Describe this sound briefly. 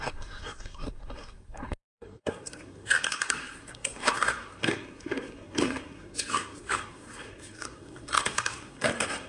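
Carbonated ice being bitten and crunched close to the microphone. First comes a very loud, dense run of crunching.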